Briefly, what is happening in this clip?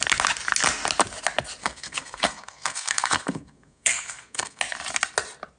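Thin plastic wrapping and paper of a Kinder Joy toy capsule being crinkled and torn open by hand, with small sharp clicks. The sound comes in irregular bursts with a few short pauses.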